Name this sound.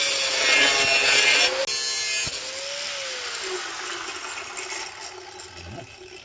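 angle grinder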